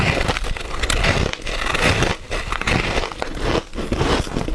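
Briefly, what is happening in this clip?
A block of ice dusted with matcha powder being bitten into and chewed: a dense, continuous run of sharp crunches and crackles.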